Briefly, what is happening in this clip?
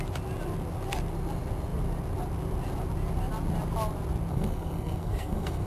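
Cabin noise of an Airbus A340-300 moving on the ground: a steady low rumble from its four engines and wheels.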